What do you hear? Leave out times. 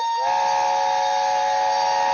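Two steam locomotive whistles blown together.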